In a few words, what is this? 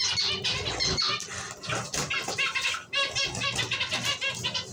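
finch flock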